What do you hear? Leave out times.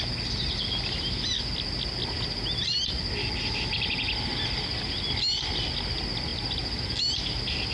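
Wild birds calling again and again, with short sharp chirps and quick trills in clusters, over a steady high-pitched insect drone.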